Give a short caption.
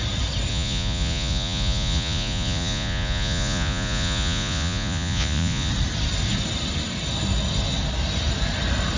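Steady high-pitched insect chorus, an unbroken buzzing drone.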